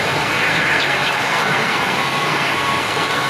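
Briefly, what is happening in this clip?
Steady hum of a quadcopter drone's propellers, several held tones.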